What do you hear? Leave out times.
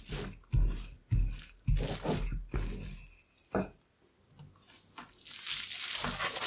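Plastic cling film crinkling and rustling as it is handled around a block of tart dough.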